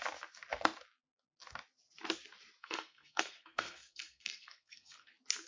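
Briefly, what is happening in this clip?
Paper instruction sheet being folded and handled.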